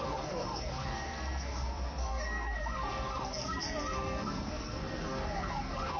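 Tires squealing in a wavering, overlapping screech as cars spin donuts, over a low engine rumble.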